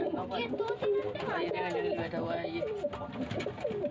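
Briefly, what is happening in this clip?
Domestic pigeons cooing over and over, several calls overlapping, mixed with other birds' calls.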